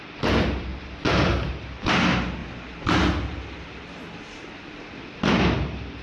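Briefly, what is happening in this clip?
A series of about nine loud, irregularly spaced knocks and thuds, each dying away quickly, from luggage and household goods being handled and set down.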